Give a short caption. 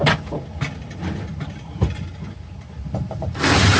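Rusted sheet-metal secondary drain pan being handled and shifted.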